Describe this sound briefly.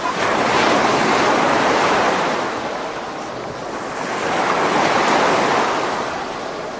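Sea waves breaking on a sandy beach.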